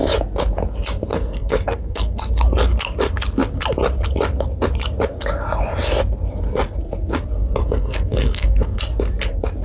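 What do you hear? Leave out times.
Close-miked eating: a person chewing and biting mouthfuls of pork leg curry with rice, with many sharp, wet mouth clicks and smacks. There are a few longer, louder bursts of chewing or crunching.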